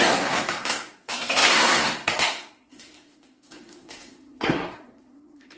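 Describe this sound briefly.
Packing tape ripped off its roll in repeated loud pulls, some long and drawn out, and pressed onto a parcel wrapped in plastic bags, with crinkling of the plastic between pulls.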